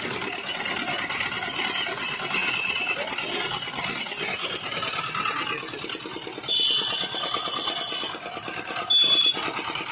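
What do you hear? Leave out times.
Motor-driven sugarcane roller press running steadily, its belt-and-pulley drive turning the steel rollers as cane stalks are fed through and crushed.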